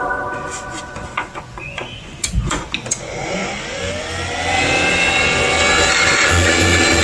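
Tandon 262R hard disk drive starting up: a few sharp clicks, then the spindle motor spins up with a whine that rises in pitch and levels off into a steady running tone.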